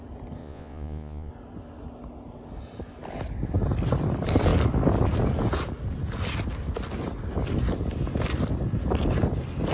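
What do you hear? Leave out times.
Wind buffeting the phone's microphone in a loud, uneven rumble, with the crunch of snowshoe steps in deep snow.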